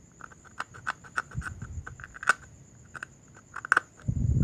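Light, irregular clicks and taps as the opened LED bulb's plastic body and circuit board are handled and turned over in the hand, with a short low rumble of handling near the end.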